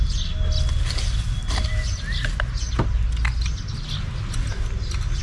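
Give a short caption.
Scattered knocks and scrapes of a short-handled hand hoe digging into soil and clods during potato harvesting, with birds chirping throughout over a low rumble.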